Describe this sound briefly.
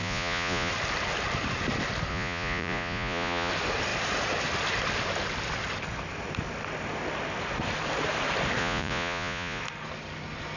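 Wakeboard boat's engine running as it passes at speed across the water.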